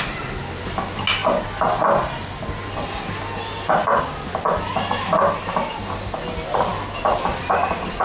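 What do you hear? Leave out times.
A hand mixing a crumbly mix of roasted semolina, powdered sugar and ghee in a glass bowl: irregular scrapes and light taps of the fingers against the glass.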